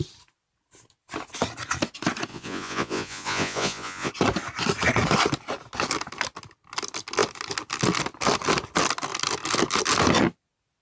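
Cardboard figure box being handled and opened by hand: quick, irregular scraping, rubbing and tearing noises. The sound cuts off suddenly about a second before the end.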